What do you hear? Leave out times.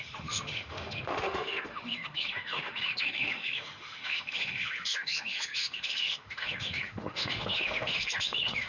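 A flock of budgerigars chattering, chirping and squawking without a break, swelling louder in a few stretches.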